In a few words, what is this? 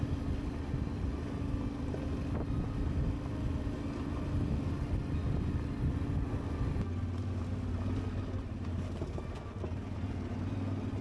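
motorcycle engine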